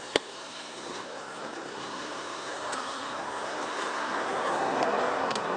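Steady hissing from the campfire and the pie iron sizzling in it, growing louder in the second half. A few sharp clicks cut through, the loudest about half a second in.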